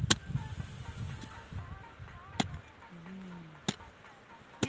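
Hoe blade chopping into dry, stony soil: four sharp strikes, the first the loudest. A short voice is heard about three seconds in.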